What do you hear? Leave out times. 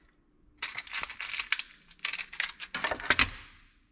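Handling noises at a workbench: small clicks, taps and rustles as hands fit parts onto a bowfishing arrow shaft.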